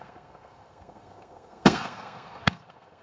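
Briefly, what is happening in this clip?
A 3-inch fireworks cake firing its shells of brocade and dahlia effects.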